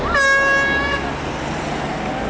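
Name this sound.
horn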